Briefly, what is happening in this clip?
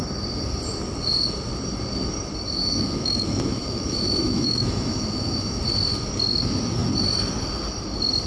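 Crickets chirping: a steady high trill with evenly spaced louder chirps, over a continuous low rumble.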